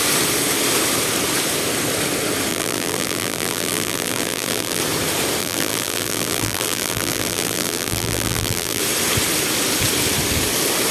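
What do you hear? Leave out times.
Water pouring steadily over the stone sill of a water gate in a continuous rush.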